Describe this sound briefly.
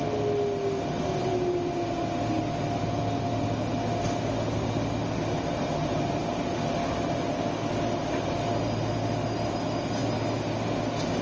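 Enshu Railway electric train running on the line, a steady hum under continuous rail and running noise.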